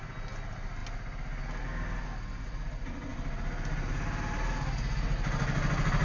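A low, steady buzzing hum that slowly grows louder, with a few faint clicks.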